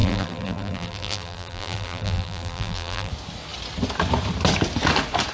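Hard-shell rolling suitcase's small wheels rattling over a paver walkway, a continuous clatter of small clicks over a low rumble, with a few sharp clacks about four and a half seconds in.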